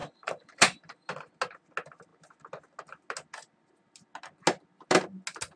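Screwdriver driving the cover screws into a plastic UPS case: an irregular run of sharp metal clicks and taps, loudest about a second in and again around five seconds in.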